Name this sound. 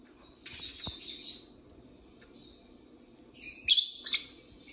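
lovebird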